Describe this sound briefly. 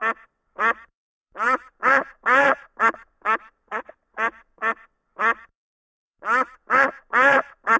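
A duck quacking in repeated runs.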